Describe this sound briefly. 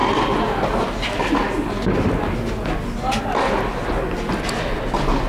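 Tennis balls being struck by rackets and bouncing on an indoor hard court, a string of sharp pops and knocks with echo from the hall, over background voices talking.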